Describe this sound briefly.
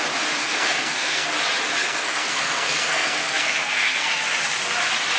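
Tri-ang model trains running on steel track: the steady running noise of small electric motors and metal wheels on the rails, even in level throughout.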